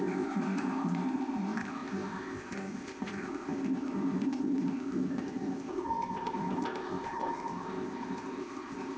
Park Güell, Barcelona
a hand drum in Park Güell